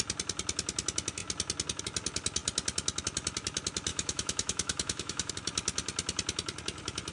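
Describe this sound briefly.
Công nông farm truck's single-cylinder diesel engine running with an even, rapid beat.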